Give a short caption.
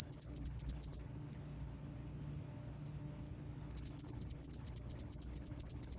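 A 점날개털귀뚜라미 cricket singing at 21 °C.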